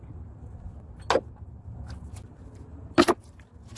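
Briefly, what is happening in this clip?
Metal clunks from a stripped Chrysler Pentastar 3.6L V6 being rotated upside down on an engine stand.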